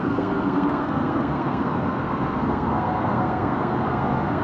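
Steady, loud rushing street noise heard from high above, with a fire engine's siren sounding somewhere in it.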